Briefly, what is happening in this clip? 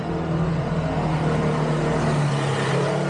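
A motor vehicle passing close by.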